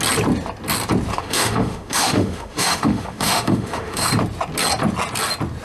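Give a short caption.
Socket ratchet wrench clicking in quick repeated runs as it is swung back and forth on a rusted bolt, working it loose by hand.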